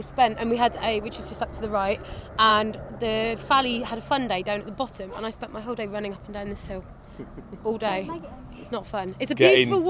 Walk Three: Running up the hill
Plymouth, UK, 4 October 2010, 16:10